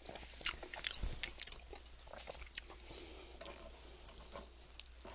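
Close-miked chewing of a mouthful of curly fries: crunching and wet mouth clicks, loudest about a second in, easing to quieter chewing in the second half.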